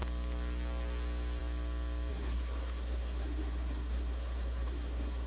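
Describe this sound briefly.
Steady electrical mains hum with a dense stack of overtones, unchanging throughout, picked up in the chamber's sound feed while the microphones are open and nobody speaks.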